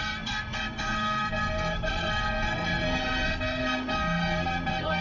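Truck air horns sounding in a long run of short toots at two or more pitches. The notes sag in pitch and die away near the end, over the truck's steady engine drone in the cab.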